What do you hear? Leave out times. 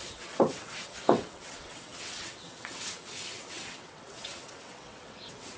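Scraping and rubbing against the wooden chicken coop as it is cleaned out: a run of short, irregular scrapes and knocks.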